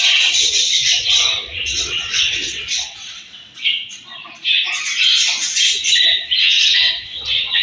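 A flock of budgerigars chattering with busy, overlapping high chirps while feeding at seed, with a short lull around the middle before the chatter picks up again.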